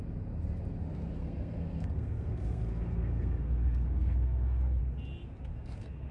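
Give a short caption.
Low, steady rumble of a moving road vehicle heard from inside, engine and road noise.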